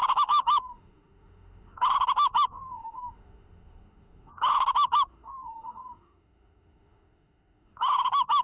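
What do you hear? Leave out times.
Caged local zebra dove (perkutut) singing loudly.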